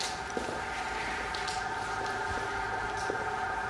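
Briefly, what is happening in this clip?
A steady drone of several held tones that slowly grows a little louder, with a few faint soft knocks scattered through it.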